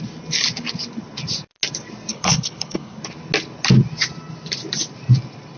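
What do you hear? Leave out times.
Trading-card packs and cards being handled at a table.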